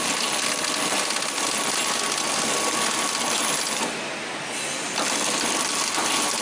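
Horizontal flow-wrap packaging machine running after being started: a fast, dense mechanical clatter with a steady whine. It drops away about three and a half seconds in and starts up again about a second later.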